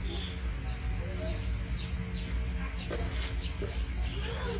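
A string of short, high chirping calls, each falling in pitch, about two a second, over a low steady hum, with a single sharp knock about three seconds in.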